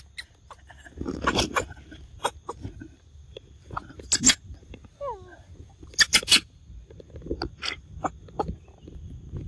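Young macaques close by: a series of sharp clicks and smacks, with one short falling squeak about four and a half seconds in, over a faint steady high tone.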